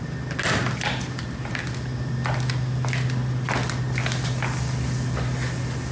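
A sharp click, then light footsteps tapping across a hard tiled floor, over a faint steady low hum.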